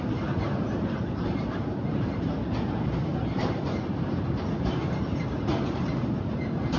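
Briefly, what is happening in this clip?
Narrow-gauge sugar-railway tourist train running slowly, heard from aboard: a steady low rumble of wheels and running gear.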